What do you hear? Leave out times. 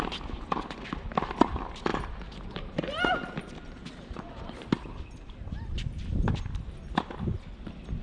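Tennis ball struck by racquets and bouncing on a hard court during a rally.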